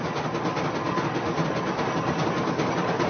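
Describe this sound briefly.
S-scale narrow-gauge model steam train running on the layout.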